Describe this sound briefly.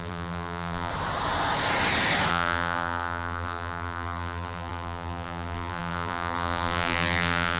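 Engine hum and road noise of a vehicle being driven.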